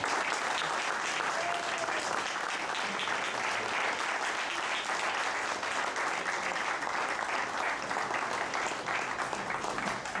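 Audience applauding, a dense patter of many hands clapping that starts suddenly and dies down near the end.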